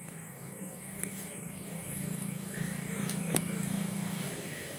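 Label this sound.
vehicle engine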